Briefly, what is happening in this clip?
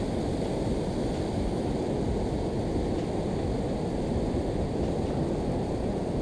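Water pouring down a concrete dam spillway: a steady, unbroken rush, heaviest in the low and middle range.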